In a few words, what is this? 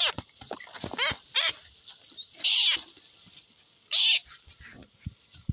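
bird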